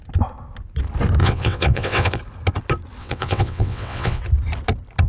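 Irregular clicking and rattling of hands working the retaining clip off a heater core hose connection under the dashboard.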